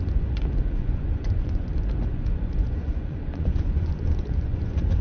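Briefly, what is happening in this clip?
A car driving over a rough, rutted, icy snow-covered road, heard from inside the car: a steady low rumble of tyres and suspension with scattered short knocks and rattles as the car jolts over the bad surface.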